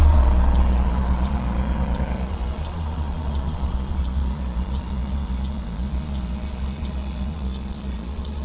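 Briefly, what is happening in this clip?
Road traffic heard from inside a stationary car.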